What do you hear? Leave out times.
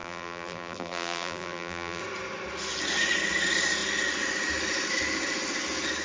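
Wood lathe running, with a chisel cutting a small spinning wooden dowel.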